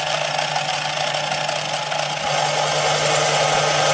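Small metal lathe running steadily with a constant motor hum while the tool takes a 1 mm cut to turn a cast pillow block down from 25 to 23 mm. The cutting noise grows a little louder about halfway through.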